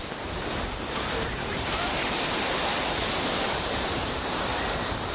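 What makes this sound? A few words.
ocean waves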